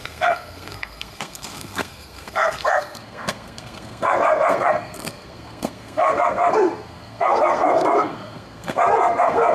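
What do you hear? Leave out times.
Dog barking repeatedly and loudly.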